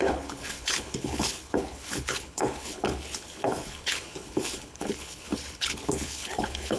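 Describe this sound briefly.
A gloved hand kneading coconut-flour dough in a stainless steel mixing bowl: irregular knocks, taps and rubbing as the dough is pressed and the bowl shifts about.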